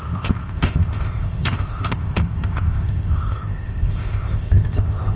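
Scattered light clicks and small rattles as plastic dashboard trim is worked loose by hand, over a steady low hum.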